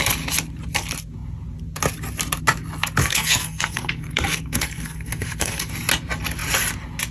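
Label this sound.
banknotes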